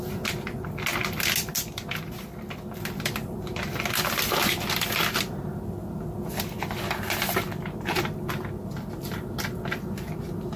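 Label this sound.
plastic bag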